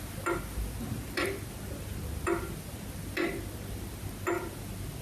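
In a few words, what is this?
wall clock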